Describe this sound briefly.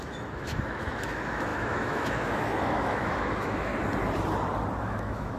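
A road vehicle passing on the street.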